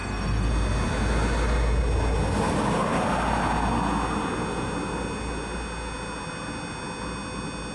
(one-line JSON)
{"title": "Rambouillet, France - Doorbells problem", "date": "2019-01-01 17:00:00", "description": "Walking in the Rambouillet city, I was intrigued by a curious sound. It's a doorbell problem. I stayed behind and recorded the unpleasant whistling. An old lady explains me it doesn't work and bawls out her small dog.", "latitude": "48.64", "longitude": "1.83", "altitude": "155", "timezone": "GMT+1"}